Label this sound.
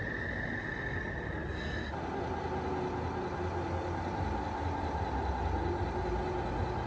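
RC truck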